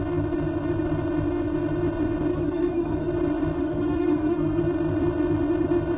rising-tension-glitchy
Glitchy tension atmosphere.
scary, glitch, tension, unsettling, suspense, drama